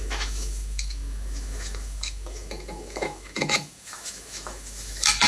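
Light clicks and knocks of parts and tools being handled during milling-machine gearbox assembly, with a sharper knock about five seconds in, over a steady low hum.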